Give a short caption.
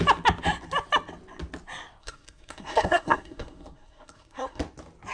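A person laughing in bursts.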